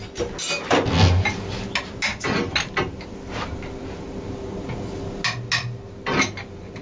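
Metal tools and a steel pipe bar knocking and clinking against the parts of a KIA inline-six engine under repair, in irregular sharp metallic clanks, over a faint steady hum.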